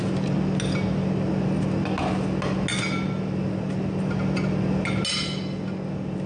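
A metal spoon clinks several times against a ceramic plate as fried cauliflower florets are scooped up and dropped into a bamboo bowl. The loudest clinks come about two and a half and five seconds in, over a steady low hum.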